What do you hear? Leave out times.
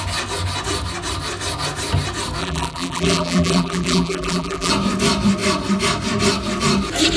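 Continuous scratchy rubbing of an abrasive working on wood as a part is shaped.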